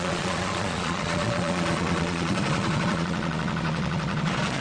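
Small boat motors running steadily at speed, a droning engine note with a fine fast pulse, over the hiss of rushing water and spray.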